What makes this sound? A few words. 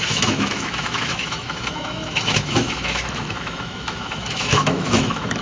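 reverse vending machine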